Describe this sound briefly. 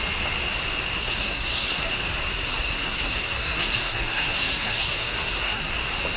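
Costa Rican cloud forest ambience.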